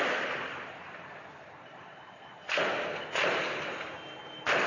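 Gunshots echoing between tall buildings: four loud shots, one at once and three more about two and a half, three and a half and four and a half seconds in, each trailing off in a long rolling echo.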